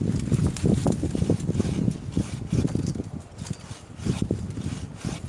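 Bow saw worked back and forth through a thick woody stem at the base of a bush, in uneven scraping strokes with knocks.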